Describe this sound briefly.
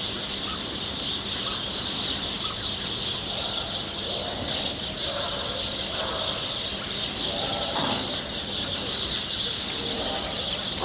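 Male spotless starling singing: a faint, rambling run of sliding whistled notes, over a steady high chirring in the background.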